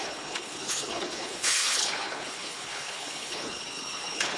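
Woodworking CNC machine running with a steady whine, with a few sharp knocks and a short half-second hiss about one and a half seconds in.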